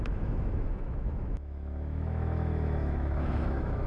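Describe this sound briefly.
Motorcycle riding.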